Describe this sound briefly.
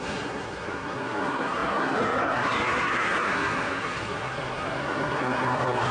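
Road traffic: two cars passing on the street beside the tram track.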